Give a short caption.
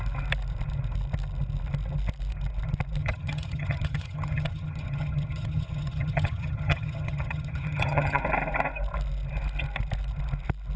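Steady low rumble of ride noise on a camera carried on a mountain bike moving along a dirt trail. A few short, louder rattles come through now and then.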